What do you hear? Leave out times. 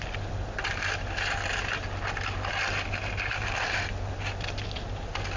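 Metal detector beeping over a buried target.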